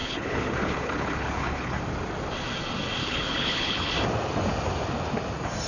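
Jet aircraft noise: a steady rush with a high whine that cuts out and comes back twice.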